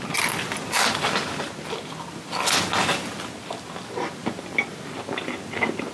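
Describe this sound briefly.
Close-miked eating.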